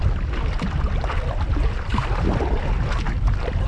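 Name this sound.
wind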